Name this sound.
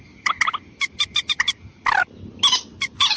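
rail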